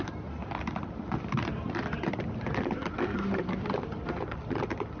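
Irregular clicks and knocks as goats climb and jostle on and around a seated person.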